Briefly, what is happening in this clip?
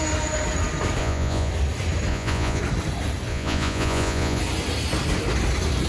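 Freight train of covered hopper cars rolling past: steady rumble of steel wheels on rail, with clicks and clatter as the wheels cross rail joints.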